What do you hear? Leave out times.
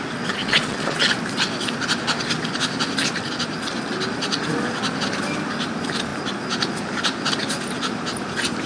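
Dogo Argentino panting softly as it tugs on a rope toy tied to a Tether Tug pole, with many scattered light clicks and ticks.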